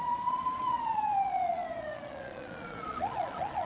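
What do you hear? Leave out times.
Fire rescue boat's siren.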